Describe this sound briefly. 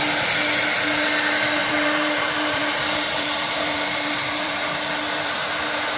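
Twin spindles of a double-head CNC router running steadily while routing grooves into a wood panel: even machine noise with a steady hum under it.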